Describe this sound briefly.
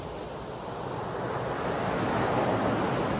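Surf washing onto a sandy beach, mixed with wind on the microphone.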